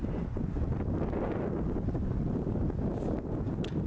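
Wind buffeting the camera microphone: a steady low rumble. A single sharp click comes just before the end.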